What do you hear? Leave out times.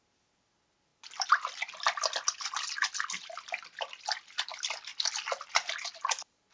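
A stiff brush scrubbing rusty antique wrench parts in soapy water in a plastic bin.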